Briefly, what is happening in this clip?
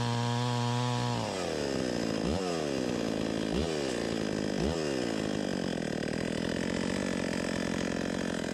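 Husqvarna 266 XP two-stroke chainsaw cutting a log at full throttle.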